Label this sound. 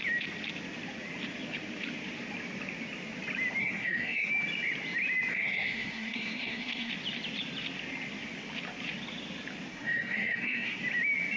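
songbird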